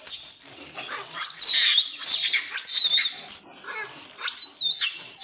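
Rhesus macaques screeching during a fight, with high, wavering squeals that rise and fall in pitch, loudest from about one and a half seconds in and again near the end.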